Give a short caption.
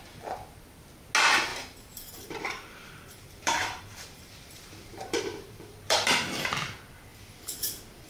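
Metal spoon scraping and knocking against a cooking pot and platter while steamed rice is dished out: a series of short scrapes and clinks.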